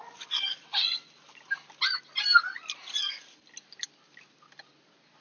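A six-week-old Husky puppy gives a quick string of short, high yelps and whines, which stop about three seconds in.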